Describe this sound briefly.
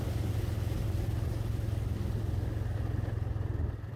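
Motorcycle engine running steadily as the bike rides through shallow floodwater, over an even rushing hiss.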